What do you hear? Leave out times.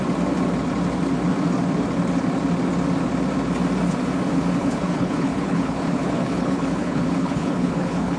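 A heavy diesel engine running steadily at low revs, a constant hum with no revving, heard from inside an excavator cab.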